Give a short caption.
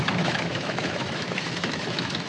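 Horse-drawn carriages rolling away on a dirt road.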